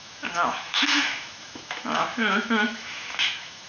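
A woman's short wordless vocal sounds, hums and murmurs, with sharp clicks about a second in and again near the end as she handles plastic lotion bottles.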